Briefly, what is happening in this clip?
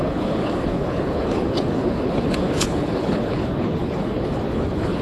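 Steady rush of ocean surf and wind on the microphone, with a few faint clicks.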